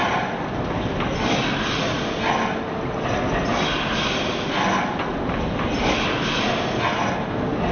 Steel Factory in Kapfenberg - Stahlpresse (schuettelgrat)